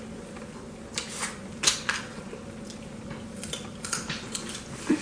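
Cooked crab shell being cracked and picked apart by hand, with a scatter of small, sharp cracks and clicks at irregular intervals.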